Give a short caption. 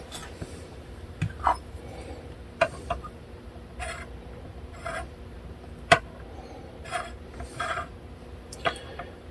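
Scattered light clicks and short scrapes of a small metal tool worked along an electric guitar's frets, as high frets are checked and dressed down.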